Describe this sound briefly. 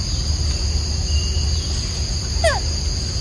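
Steady, high-pitched chorus of crickets and cicadas.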